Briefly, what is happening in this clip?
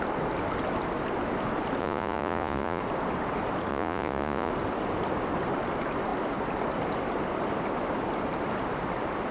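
Shallow river water rushing and splashing over stones in a riffle: a steady, even rush of moving water.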